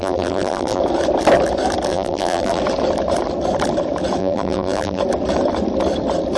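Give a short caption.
Mountain bike rattling over a rough dirt trail at speed, its tyres rolling on dirt and gravel, with many sharp knocks from bumps, heard through a camera mounted on the bike.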